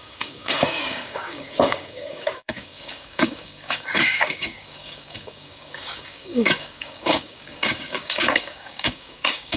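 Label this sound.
machete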